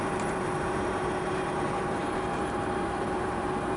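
IBM z890 mainframe's cooling blowers running steadily: an even rushing whir with two constant tones in it.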